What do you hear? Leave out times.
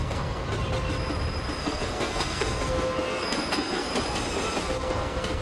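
HTM270 shunting locomotive slowly moving the EV-E301 ACCUM train along depot track: a steady low running noise.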